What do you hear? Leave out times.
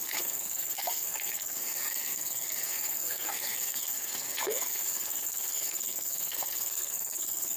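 Steady high-pitched insect chorus.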